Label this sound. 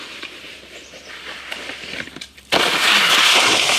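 skis on snow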